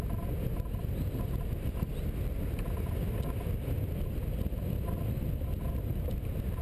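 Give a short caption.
Loud, steady wind noise from the rushing airflow on the microphone of a camera mounted on a hang glider's wing in flight, an even low rush with no engine and no break.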